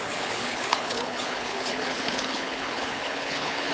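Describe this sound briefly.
Steady electric motor and gear whine of 1/10-scale Traxxas TRX-4 RC crawler trucks creeping over a leafy, rocky trail.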